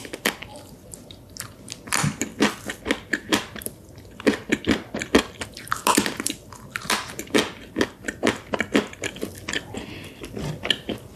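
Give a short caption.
Close-miked mouth sounds of someone chewing a soft chocolate-and-cream cake, with sharp crunches and clicks from its hard star-candy sprinkles.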